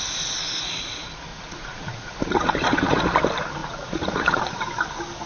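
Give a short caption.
Scuba diver breathing through a regulator in a slow, even cycle: a hissing inhale through the demand valve.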